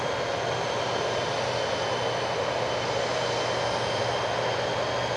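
Boeing 747-400 jet engines running steadily at low taxi power. A broad rush carries a thin, constant high whine, with no rise in pitch or level.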